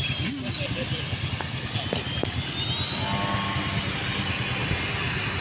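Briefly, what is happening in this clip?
Brushless electric motors and propellers of radio-controlled Pitts biplanes whining as they fly aerobatics, their pitch swinging up and down with throttle and passes.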